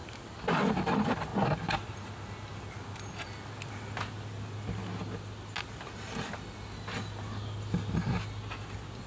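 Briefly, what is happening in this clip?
Small hand-handling sounds of plastic parts.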